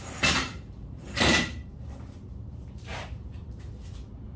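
Hard objects knocked and set down on a work surface: two loud clacks about a second apart, then a fainter one around three seconds in.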